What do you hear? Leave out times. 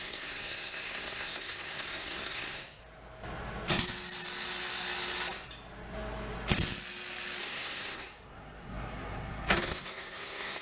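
MIG welder laying tack welds on a quarter-inch steel axle truss.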